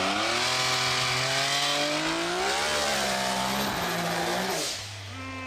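Turbocharged Can-Am Maverick X3 engine at full throttle, its pitch climbing through the revs, easing back about three and a half seconds in and fading after five, with gravel spraying from the tyres. A burble is thought still to be there even after fresh spark plugs and re-grounded ignition coils.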